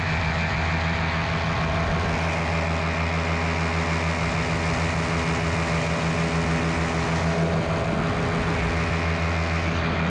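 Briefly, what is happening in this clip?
Miniplane Top 80 paramotor's 80 cc two-stroke engine and propeller running steadily in flight.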